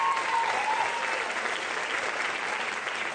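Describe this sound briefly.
Audience applauding.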